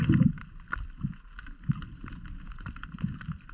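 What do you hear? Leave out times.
Muffled underwater sound of water surging and sloshing around a submerged camera.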